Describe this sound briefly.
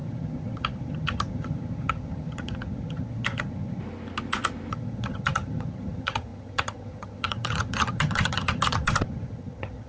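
ASUS ROG Claymore mechanical keyboard.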